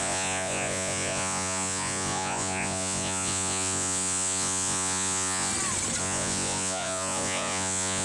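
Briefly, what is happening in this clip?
Motorcycle and small parade-vehicle engines running steadily, with voices calling out from a crowd over them.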